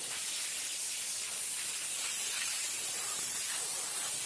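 Compressed-air blow gun hissing steadily as it blows sawdust off a freshly sawn box elder slab.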